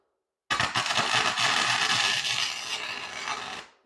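Electric welding arc crackling as steel is welded: about three seconds of continuous arc crackle starting just under a second in, tapering off near the end.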